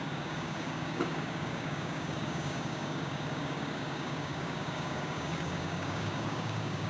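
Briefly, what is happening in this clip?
Steady low rumble of idling heavy vehicles, the diesel engines of a parked fire engine and ambulance.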